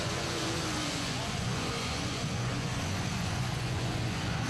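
A pack of motorcycles running and revving at low speed, their engines making a dense, steady rumble, with men's voices calling out over them.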